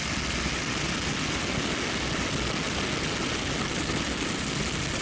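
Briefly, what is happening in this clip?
Steady roar of wind rushing over a camera mounted on the outside of a BMW 1M at track speed, with deep rumble, tyre and road noise and the car's running engine mixed in.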